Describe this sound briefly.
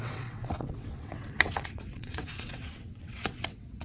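Hands handling a glossy paper sticker book: pages rustling and turning, and die-cut stickers being peeled off their sheets, in several stretches with sharp clicks and taps here and there.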